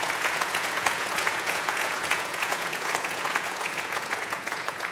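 Audience applauding: many hands clapping in a dense, steady patter that thins out near the end.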